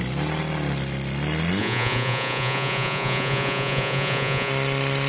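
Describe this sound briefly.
Portable fire pump's engine running steadily.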